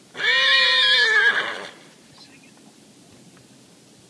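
A horse whinnying once: a single call of about a second and a half that holds one pitch, then wavers as it fades.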